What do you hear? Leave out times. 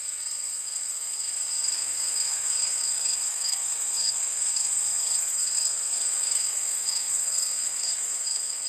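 Night insect chorus.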